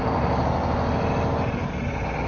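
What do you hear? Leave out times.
Small electric drive motor of a cardboard radio-controlled toy fire truck whining steadily as it drives over dirt.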